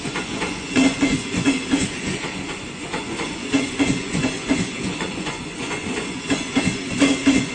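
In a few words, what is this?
train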